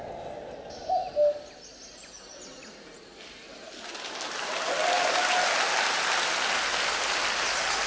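A couple of short hooting calls, then studio audience applause that swells up about halfway through and carries on steadily.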